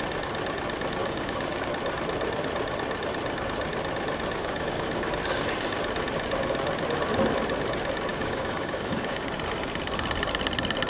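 TRS450 mini slitting-rewinding machine running, its rollers slitting and rewinding tape onto paper cores: a steady mechanical whir with a thin high tone. Near the end a fast, even rattle comes in on top.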